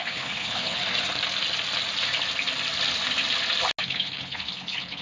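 Masala-coated crab pieces sizzling and crackling in hot oil in a kadai, with a brief break just before four seconds in.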